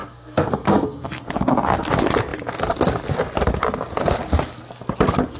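A sealed 2015 Panini Playbook Football hobby box being handled and torn open: a dense run of crackling, rustling and small scrapes of wrapping and cardboard.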